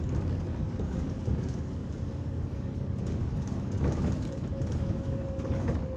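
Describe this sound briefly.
Diesel bus engine heard from inside the passenger saloon, its pitch rising and falling a few times as the bus pulls along and eases off.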